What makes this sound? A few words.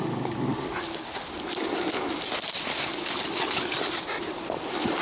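puppy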